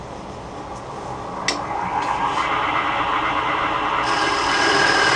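A click about a second in, then a Laguna Revo 12/16 wood lathe spinning a wooden disc while a carbide turning tool cuts into its centre hole, the cutting noise growing steadily louder toward the end.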